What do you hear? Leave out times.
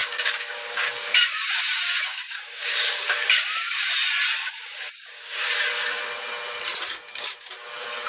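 Steel all-thread rod being cut and dressed with abrasive power tools.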